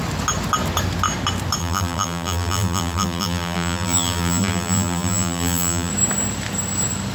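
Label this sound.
tool clinking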